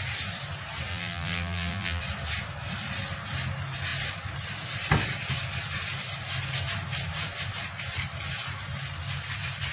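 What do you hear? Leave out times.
Gloved hand kneading sliced chicken breast in a wet marinade in a foil tray: a continuous, irregular wet rubbing.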